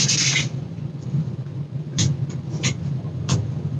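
A short rustle, then small plastic containers being handled: a few light clicks and taps from a jar and a pill bottle, about two-thirds of a second apart, in the second half.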